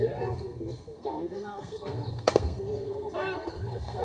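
A bat hitting a slowpitch softball: one sharp crack about two and a half seconds in, heard over people talking.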